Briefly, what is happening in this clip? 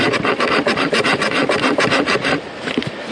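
The saw teeth on the spine of an Aitor Oso Blanco knife sawing back and forth through a branch, a rapid rasping.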